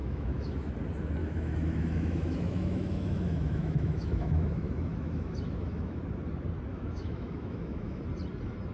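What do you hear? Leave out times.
Steady low rumble of a New York subway train running away down an open cut.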